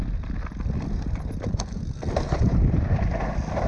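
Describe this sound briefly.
Commencal mountain bike riding downhill over loose shale and dirt: tyres crunching on gravel with chain and parts rattling, under a low rumble of wind on the microphone.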